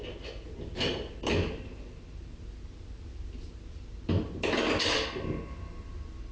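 Metal clanks and knocks of a bolt and hand tools against the riding mower's steel frame and transmission bracket: two knocks about a second in, then a quicker cluster near the end, the loudest leaving a brief metallic ring.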